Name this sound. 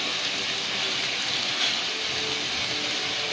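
frying food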